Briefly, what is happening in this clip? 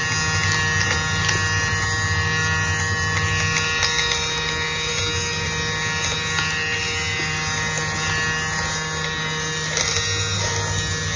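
Electric lint remover (fabric shaver) running with a steady buzzing hum as it is moved over pilled fleece fabric, its spinning blades cutting off the fuzz, with a few faint ticks.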